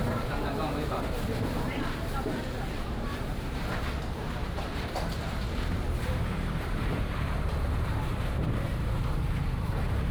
Chaguan St., Banqiao Dist., New Taipei City - Walking in a small alley
Walking in a small alley, Walking through the market
Please turn up the volume a little. Binaural recordings, Sony PCM D100+ Soundman OKM II
New Taipei City, Taiwan, 31 July 2015, 07:22